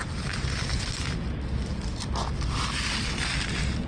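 Footsteps crunching irregularly on gravel and dry leaves, over a steady low rumble.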